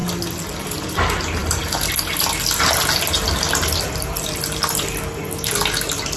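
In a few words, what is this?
pouring water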